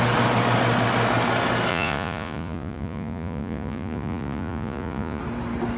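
Engine of a heavy old construction machine running, loud with heavy hiss and clatter for about two seconds, then dropping to a quieter, steady run.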